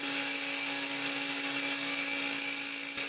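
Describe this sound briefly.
Wood lathe turning a cup blank while a turning tool cuts inside it.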